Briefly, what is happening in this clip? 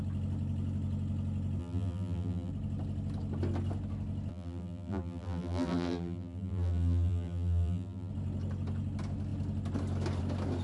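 Samsung mini excavator's diesel engine running under hydraulic load, its note swelling and dipping as the boom and bucket work. Several sharp crunches of the burned-out Ford Bronco's metal body as the bucket crushes it.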